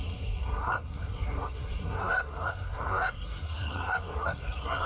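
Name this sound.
goose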